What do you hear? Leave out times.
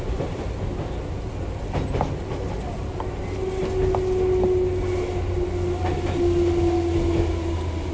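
Tobu 10030 series field-chopper electric train running, heard from inside motor car MoHa 15663.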